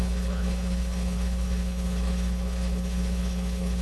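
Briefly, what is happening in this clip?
Steady electrical mains hum, a constant low buzz with a few fainter steady tones above it.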